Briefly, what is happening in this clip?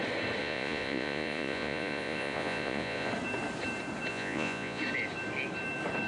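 Freight train of tank cars rolling past, their steel wheels running on the rails with steady noise, and a steady high-pitched tone held over it.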